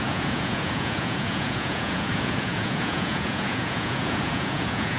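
Floodwater rushing through a river barrage: a steady, loud rush of turbulent water.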